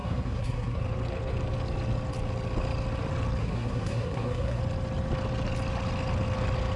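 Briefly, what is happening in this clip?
Boat motor running steadily at trolling speed, a constant drone with a steady whine over it.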